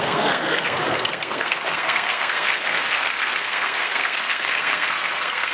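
Studio audience applauding: many hands clapping at once in a dense, steady spell of applause, with laughter mixed in at the start.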